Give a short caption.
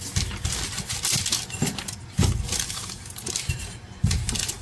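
A glass jar rolled and pressed over biscuit dough on parchment paper on a countertop: irregular dull thumps and knocks with short clicks.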